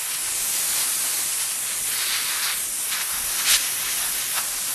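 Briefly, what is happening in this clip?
Copic ABS-1 airbrush spraying alcohol marker ink.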